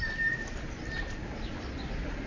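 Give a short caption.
Outdoor street ambience: footsteps on a paved pavement over a steady low rumble, with a few short, high bird chirps.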